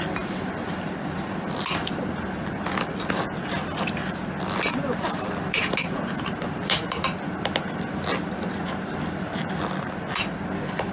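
Sharp metal clicks and light scraping of a small pick working around the rim of a motorcycle mirror's chrome housing, prying the rubber edge seal off the glass. About ten clicks come irregularly, several close together around the middle.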